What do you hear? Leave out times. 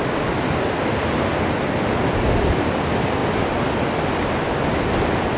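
Surf breaking and washing up a sandy beach, a steady rushing wash of waves.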